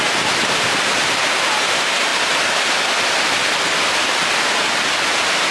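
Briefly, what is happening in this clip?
Waterfall cascading over stepped rock ledges: a steady, even rush of falling water.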